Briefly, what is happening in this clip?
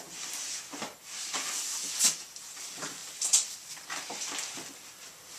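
Thick reinforced polyethylene pond liner (Dura-Skrim) rustling and crinkling as it is pulled and smoothed by hand, in irregular scrapes with a few sharper crackles.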